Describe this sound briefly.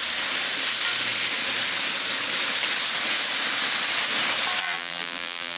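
Beef and vegetables sizzling steadily in a hot cast-iron wok as they are stir-fried with a wooden spatula.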